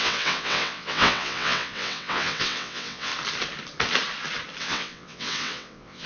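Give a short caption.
Clear plastic parts bag rustling and crinkling as it is handled, with irregular crackles throughout.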